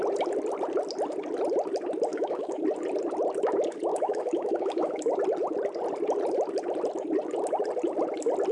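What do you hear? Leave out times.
Water bubbling steadily, a dense, unbroken stream of small bubble pops, as in a bubbling aquarium.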